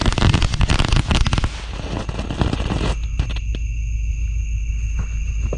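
Red Rhino Kids Garage novelty firework, a small car-shaped ground fountain, spraying sparks with a dense rapid crackle over a hiss that stops about one and a half seconds in.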